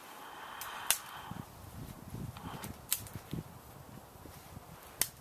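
Dry dead twigs and small limbs snapped off trees by hand: three loud, sharp cracks about two seconds apart, with softer crunching footsteps in snow between them.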